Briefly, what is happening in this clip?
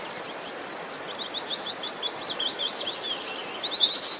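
Wild birds singing, with repeated high chirps and trills.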